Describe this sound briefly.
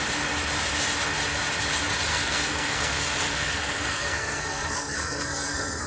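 Indian Railways freight train of open-top wagons rolling past: a steady rumble of steel wheels on rail.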